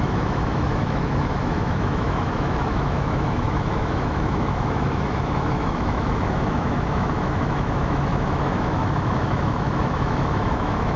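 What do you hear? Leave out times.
Steady low engine drone with an even humming tone, unchanging throughout and with no distinct events.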